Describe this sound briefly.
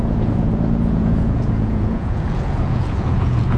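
A motor vehicle's engine running close by.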